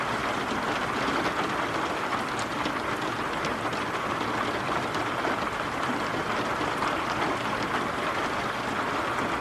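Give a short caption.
Steady rain falling: an even hiss with faint, scattered drop ticks.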